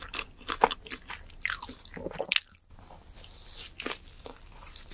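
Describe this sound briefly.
Close-miked eating sounds: a glazed donut being bitten into and chewed, with many small wet mouth clicks and smacks.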